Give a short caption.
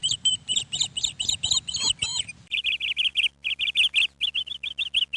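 Small birds chirping in quick runs of high repeated notes.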